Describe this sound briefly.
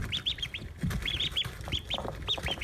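Pekin ducklings peeping: many short, high peeps in quick runs, with a few light knocks among them.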